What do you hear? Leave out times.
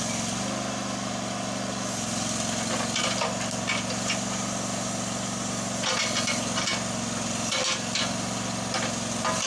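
Tractor-mounted backhoe's engine running steadily while it digs a trench.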